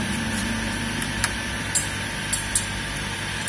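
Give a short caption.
Scattered clinks and knocks of kitchen dishes and a spatula being handled on a granite countertop.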